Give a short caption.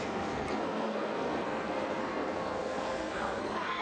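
Metro train noise in an underground station.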